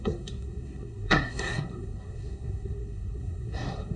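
Metal ladle handling a piece of boiled hen between a stainless steel stockpot and a ceramic bowl: a knock about a second in followed by a short scrape, another scrape near the end and a sharp click, over a low steady hum.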